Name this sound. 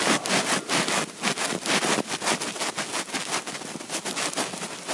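stylus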